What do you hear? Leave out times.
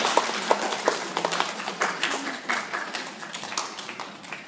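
Audience applauding.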